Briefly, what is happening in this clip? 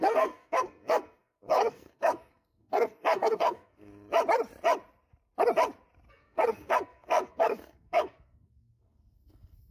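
Dogs barking in runs of short barks.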